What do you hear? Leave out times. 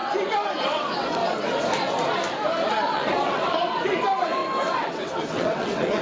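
Ringside boxing crowd talking and shouting over one another, many voices at once with no let-up.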